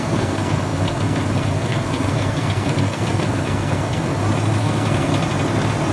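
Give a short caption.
Tractor running with a Shelbourne Powermix Pro Express diet feeder hitched behind it.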